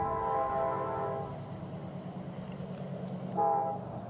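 Approaching diesel locomotive sounding its multi-note air horn: a long blast that cuts off about one and a half seconds in, then a short toot near the end, over the steady low rumble of its engine.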